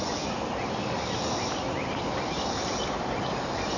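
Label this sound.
insect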